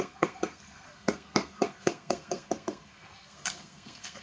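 Steel mason's trowel tapping a brick down into its mortar bed: sharp knocks, about four a second in two quick runs, then two more spaced out near the end.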